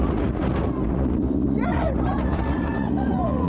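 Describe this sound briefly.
B&M Dive Coaster train dropping and running through its course, with a loud, steady rush of wind on the microphone and the train's rumble on the track.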